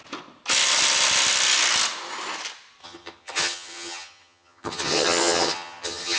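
Handheld cordless power tool driving bolts, run in two bursts: one about a second and a half long starting half a second in, then a shorter one near the end, with a sharp click between them.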